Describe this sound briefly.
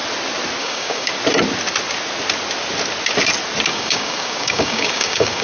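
Scattered clicks, taps and light knocks of plastic housing and small metal parts being handled and fitted on a 1991 Ford F-150 steering column.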